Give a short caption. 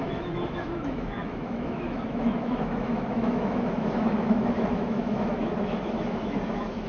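Nagoya Municipal Subway 5050-series train with its original-software GTO-VVVF inverter pulling away. After a brief quiet start.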